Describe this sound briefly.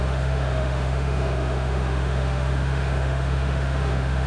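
Kubota tractor's diesel engine running steadily at an even speed as the tractor drives through a wet rice paddy.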